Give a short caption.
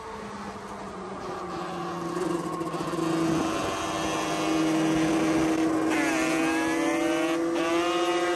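Yamaha Banshee quad's two-stroke twin engine, big-bored to 421 cc, running hard on the road.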